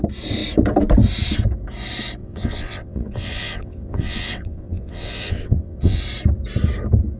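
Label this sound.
barn owl chick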